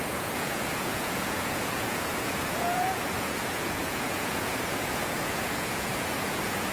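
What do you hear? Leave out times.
Overflow water rushing steadily down a sloping concrete dam spillway, churning into white water.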